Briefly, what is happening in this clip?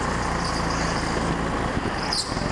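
Go-kart's small petrol engine running close to the microphone, its pitch rising and falling as the kart speeds up and slows through the corners.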